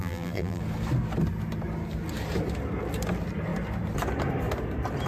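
A vehicle engine idling with a steady low hum, with a few faint taps and rustles as a wire is fed through the car's trunk.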